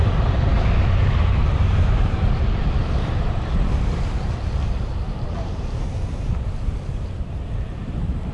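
Wind buffeting the microphone of a camera moving along on a bicycle: a steady low rumble that eases a little over the second half.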